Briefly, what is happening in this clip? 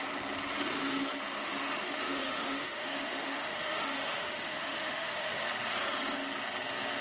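DeWalt portable bandsaw running steadily as its blade saws through the steel barrel of an AR-180B rifle just behind the integral muzzle brake.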